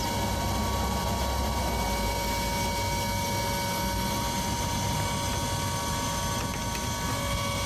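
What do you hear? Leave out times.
Steady machinery hum with several constant tones over a low rumble.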